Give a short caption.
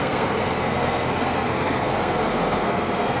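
Steady, loud rumble of a Cessna 172's engine at low landing power, mixed with rushing air, as the airplane lands and rolls out along the runway.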